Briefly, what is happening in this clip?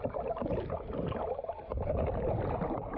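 Water washing at the surface.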